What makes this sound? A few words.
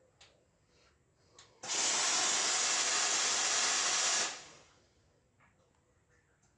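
steam vacuum cleaner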